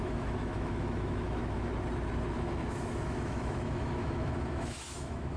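MARC commuter train's diesel locomotive running close by, its engine a steady low rumble, with two short hisses about two and a half and four and a half seconds in, the second louder.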